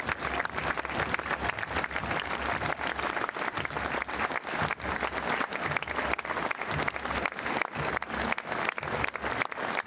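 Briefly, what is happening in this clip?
A crowd applauding, dense continuous clapping that holds steady throughout.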